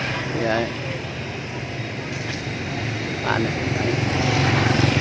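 A vehicle engine running with a steady low hum that grows louder over the last couple of seconds, over street background noise, with two brief snatches of voice.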